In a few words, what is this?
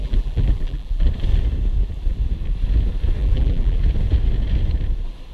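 wind and waves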